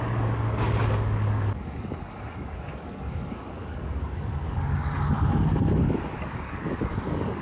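Outdoor urban traffic noise with a low, steady engine drone that cuts off suddenly about one and a half seconds in, then returns and grows louder between about four and a half and six seconds in.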